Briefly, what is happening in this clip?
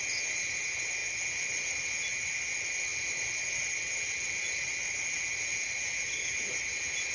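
Dense, steady chorus of insects at dusk, a continuous high-pitched shrill buzz.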